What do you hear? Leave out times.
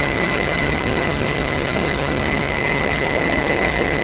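Army MedEvac helicopter's engines and rotor running steadily, heard from inside the cabin while it sits on the ground.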